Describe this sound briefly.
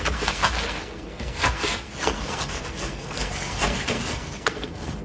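Paper towel rustling and crinkling in irregular short strokes as hands pat and wipe raw marinated chicken pieces dry.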